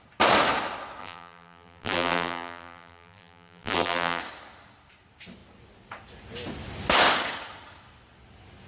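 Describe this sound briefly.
Gunshots on an indoor firing range: a long irregular string of sharp cracks, about two dozen in all.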